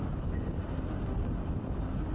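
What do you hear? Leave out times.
Steady rumble of wind and road noise from a vehicle moving at speed along a paved road, heaviest in the low end.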